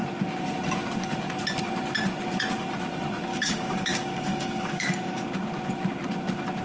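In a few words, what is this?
treadmill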